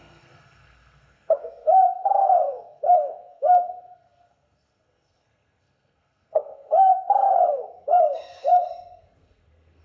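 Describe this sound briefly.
Spotted dove (tekukur) cooing.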